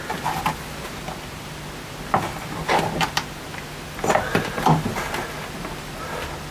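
Small knife prying at the woofer's rim in an LG SH34SL-W subwoofer cabinet: scattered clicks and knocks, with the sharpest about five seconds in.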